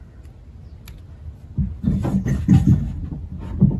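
Irregular scuffing and rubbing of a hand and arm against the inner metal skin of a 2020 Toyota Corolla rear door while a rolled ball of butyl tape is pressed into place behind the side impact bar. It begins about two seconds in, after a quiet start.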